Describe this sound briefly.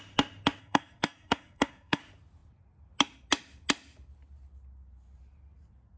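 Steel hammer striking a John Deere diesel engine's rear main bearing housing to seat it flush on the block: sharp ringing metal taps in bursts. A quick group of about six.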